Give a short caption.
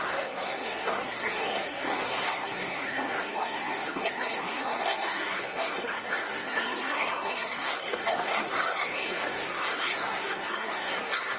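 Crowd chatter: many voices talking at once and overlapping, none standing out, at a steady level throughout.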